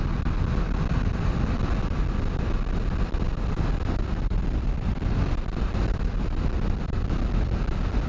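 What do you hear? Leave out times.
Bajaj Dominar 400's single-cylinder engine running steadily at cruising speed, mixed with heavy wind rush on the rider's microphone.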